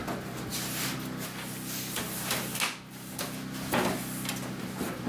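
Scattered light knocks and scrapes as the vent pipe assembly is worked off the back of a Martin direct-vent propane wall heater, the sharpest knock about two and a half seconds in.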